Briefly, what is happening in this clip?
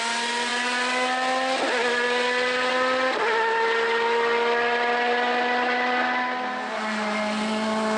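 Race car engine held at high revs.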